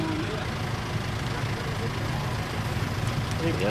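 A vehicle engine idling: a steady low rumble that does not change.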